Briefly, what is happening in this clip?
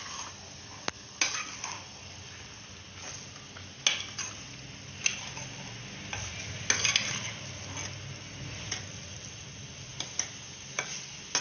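Slotted metal spatula stirring and scraping okra, onions and mutton around a metal pan, over a steady low sizzle of frying.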